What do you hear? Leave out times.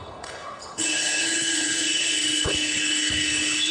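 Basketball game sound in an arena: a ball dribbling and shoes on the hardwood.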